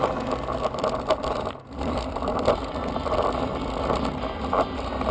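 Wind rushing over the microphone with road noise from a bicycle riding a mountain road, a steady rumble that drops out briefly about one and a half seconds in.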